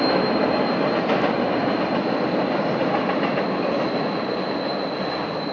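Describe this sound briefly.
Intermodal freight cars rolling across a steel truss trestle, a steady rumble and clatter.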